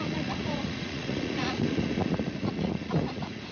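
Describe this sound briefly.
A woman's voice talking, over the steady running noise of a moving vehicle.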